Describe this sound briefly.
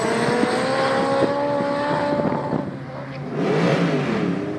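Drag-racing cars, one of them a turbocharged BMW 535, accelerating hard at full throttle down the strip.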